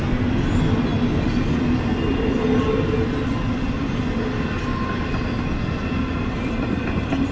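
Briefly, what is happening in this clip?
N scale model freight train of loaded hopper cars running past on the track, a steady rumble with faint steady tones above it that fades gradually as the train moves off.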